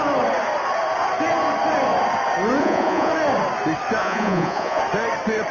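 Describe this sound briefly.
A dart lands in the board with one sharp thud.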